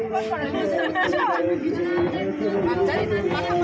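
Several people talking over one another, with a steady held tone running underneath.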